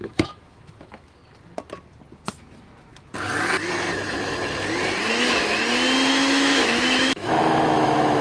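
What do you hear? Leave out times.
A few light knocks.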